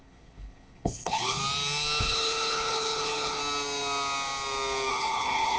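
A click, then the small electric motor of a model hydraulic pump starts about half a second in and runs with a steady whine, its pitch slowly sagging as it pressurizes the R/C hydraulic landing-gear system and drives the gear ram.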